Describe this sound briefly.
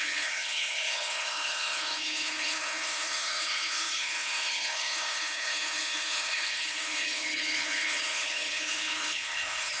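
Bosch PMF 190E oscillating multitool, fitted with a cutting blade, running free with no load.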